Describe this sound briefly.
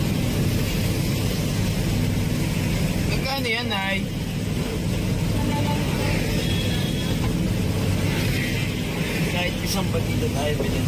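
Steady low rumble of idling and creeping road traffic and vehicle engines.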